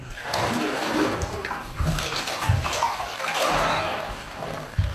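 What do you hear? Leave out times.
Bathwater splashing and sloshing in a bathtub as a person moves in it and brings wet hands to his face, in uneven loud swells.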